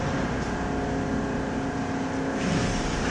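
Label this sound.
horn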